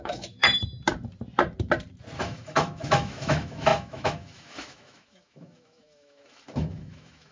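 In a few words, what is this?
machinery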